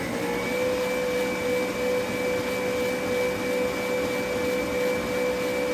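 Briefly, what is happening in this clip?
Electric stand mixer switched on.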